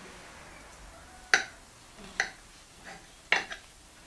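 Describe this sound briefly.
Metal knife and fork clinking against ceramic plates while a slice of cake is cut and lifted onto a plate.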